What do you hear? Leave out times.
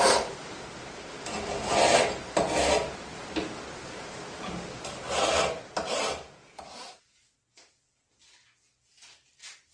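Rust being scoured by hand off the steel scabbard of a WW2 K98 bayonet. Uneven scraping strokes come first.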